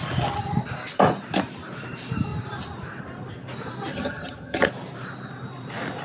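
Sharp knocks as a metal speed square is set down and shifted on a pine block, the loudest about half a second in and another near the end. Between them come short scratchy strokes of a pen drawing marking lines.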